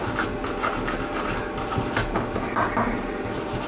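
Small brush scrubbing rust off the Commodore 128's RF modulator circuit board, scratchy rubbing strokes. A few sharp clicks between about two and three seconds in, one of them the loudest sound here.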